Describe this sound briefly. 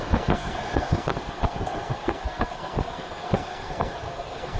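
DR1AMv diesel multiple unit running at speed, heard from inside the carriage: a steady drone of the running gear and engine with frequent sharp clicks and knocks from the wheels on the track and the rattling car body.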